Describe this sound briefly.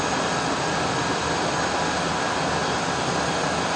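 Syil X7 CNC milling machine running with a steady, unbroken hum as its table jogs slowly along the X-axis at reduced feed rate.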